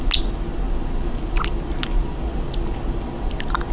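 Close-miked wet kissing and lip-smack sounds made right into a microphone. There is one sharp smack about a third of a second in, a few scattered softer ones, and a quick cluster of smacks near the end.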